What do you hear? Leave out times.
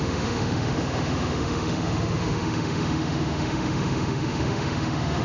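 A river boat's motor running steadily at an even speed, a constant low hum with no change in pitch.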